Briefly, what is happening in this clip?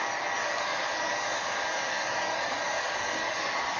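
Handheld electric heat gun running steadily, a rush of air with a faint high whine.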